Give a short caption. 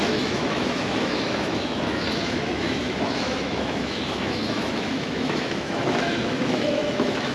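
Street ambience in a pedestrian lane: passers-by talking over a steady low rumble, with a few short clicks.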